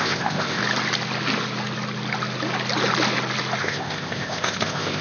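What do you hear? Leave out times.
Lake water lapping at the shore, a continuous wash with small scattered ticks, over a low steady hum.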